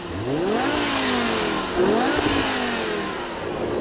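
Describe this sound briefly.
BMW M5 E60's V10 engine revving hard: first a pull with the pitch climbing and dropping at a gear change.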